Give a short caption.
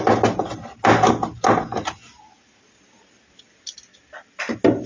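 Screws being driven back in by hand with a screwdriver at the plastic housing of a top-load washing machine: scattered clicks, taps and scrapes of metal on plastic, in short clusters with quiet pauses between.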